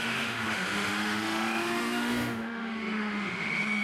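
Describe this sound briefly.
Lada 2107 rally cars' engines revving hard, pitch climbing and dropping repeatedly through gear changes and braking into a chicane, with tyres squealing briefly several times.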